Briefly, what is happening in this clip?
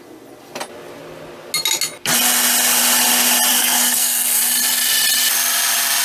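A few light knocks and clicks.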